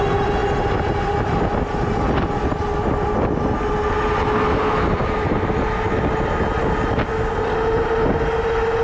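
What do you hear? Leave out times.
Samebike M20 e-bike's hub motor whining under full throttle with its speed governor removed, the whine rising slowly in pitch as the bike accelerates, over heavy wind noise on the microphone.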